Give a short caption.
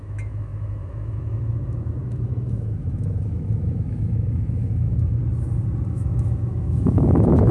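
Car driving, heard from inside the cabin.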